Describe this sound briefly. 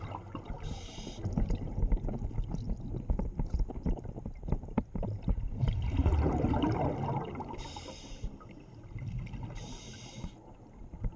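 Scuba diver breathing through a regulator underwater.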